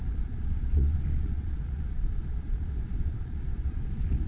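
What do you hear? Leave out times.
Low steady rumble of a train carriage rolling slowly along a ferry's rail deck, heard from inside the carriage.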